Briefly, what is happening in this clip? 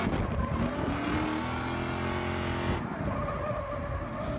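Drift car's engine, heard from inside the cabin, revving up and falling back again and again through a run of slides, with tyres squealing beneath it.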